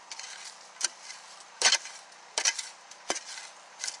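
A metal-bladed hand digging tool chopping into dirt and roots, about five sharp strikes roughly three-quarters of a second apart.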